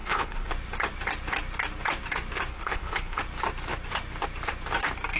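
A deck of tarot cards being shuffled in the hands, the cards clicking against each other in quick, irregular strokes, several a second.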